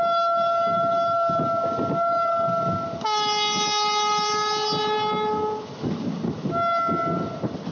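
Train horn sounding over the rumble and clickety-clack of a moving train: a long high note, then a louder lower note, then a short high note near the end.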